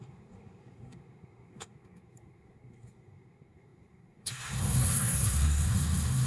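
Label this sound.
small motor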